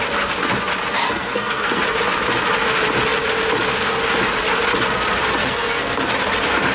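Tyre and rain noise heard inside a moving car's cabin on a wet road, with the windscreen wipers running. A single sharp click about a second in.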